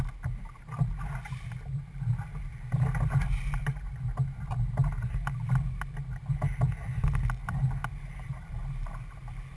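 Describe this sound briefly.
Wind buffeting the deck-mounted microphone over the rush and slap of choppy water along the hull of a C&C 31 sailboat under sail; a gusty, uneven low rumble with no engine.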